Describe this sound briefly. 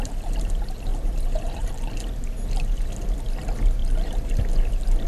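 Underwater ambience: a steady hiss and low rumble of water.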